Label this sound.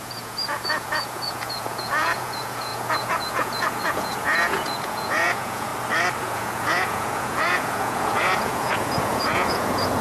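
duck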